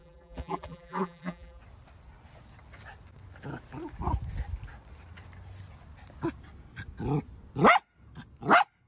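Dachshund barking twice near the end, two loud barks about a second apart. Before that come quieter, scattered short dog sounds as the dog noses a ball around.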